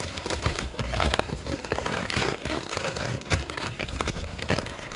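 Gift wrap crinkling and tearing as a wrapped package is pulled open by hand, a busy, irregular crackle.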